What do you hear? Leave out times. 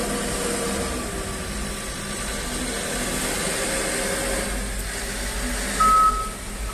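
Street traffic.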